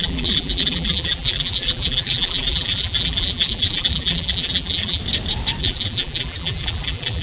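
A calling animal at the water's edge: a steady, rapid train of high-pitched clicks, about six a second, spacing out slightly toward the end.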